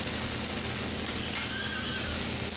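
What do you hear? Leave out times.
Food sizzling on a teppanyaki hot plate, a steady hiss, with scattered sharp clicks of a metal spatula against the griddle.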